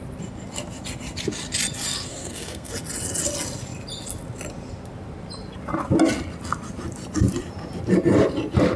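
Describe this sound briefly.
Chef's knife slicing and scraping through a raw fish fillet on a stainless steel table: intermittent soft scrapes with a few light clicks of the blade.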